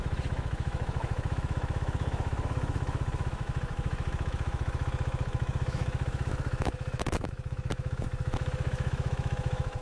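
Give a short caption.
Motorcycle engine running steadily.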